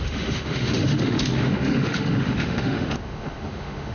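Footsteps on a paved path, about three a second, over a low rumble. Near the end it cuts off abruptly to a quieter steady hiss.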